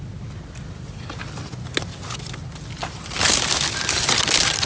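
Leaves of a lộc vừng tree (Barringtonia acutangula) brushing and rustling against the microphone as the camera is pushed through the foliage. A crinkly rustle starts about three seconds in, after a quiet stretch.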